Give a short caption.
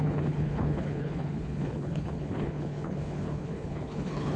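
Mazda Miata's four-cylinder engine at racing speed, heard from inside the car.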